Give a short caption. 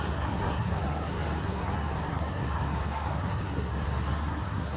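Bulldozer's diesel engine running steadily at a constant pitch.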